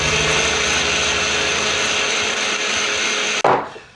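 Countertop blender running at a steady speed, a high whine over the motor and blade noise, then switched off abruptly about three and a half seconds in.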